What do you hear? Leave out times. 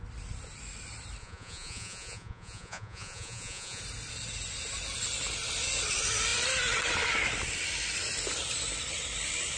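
Small electric motor and gearbox of a 1/24-scale Losi Micro Rock Crawler whirring as it drives through snow towing a trailer.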